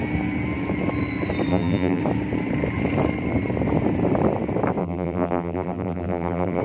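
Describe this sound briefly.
Steady engine drone with a faint whine that slowly wavers in pitch, mixed with wind buffeting the microphone.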